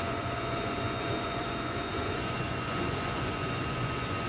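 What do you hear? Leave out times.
Interior noise of a CH-53K King Stallion heavy-lift helicopter running, heard from the cabin: a dense, steady rotor and engine rumble with a constant high turbine and gearbox whine. The whine shifts slightly in pitch a few times.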